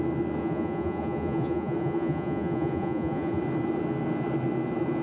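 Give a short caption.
Boeing 737-800's CFM56-7B jet engines heard from inside the cabin beside the wing in flight: a steady, unchanging drone with a thin, steady high whine running through it.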